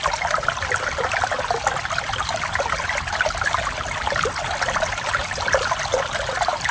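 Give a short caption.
Creek water babbling and trickling steadily.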